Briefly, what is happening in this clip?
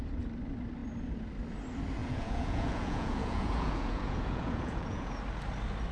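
Wind rumbling on the microphone of a camera riding on a moving bicycle, over road noise.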